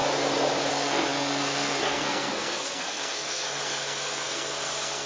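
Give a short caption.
NESCO high-pressure washer running, its jet of water hissing steadily against a vehicle over a constant motor hum.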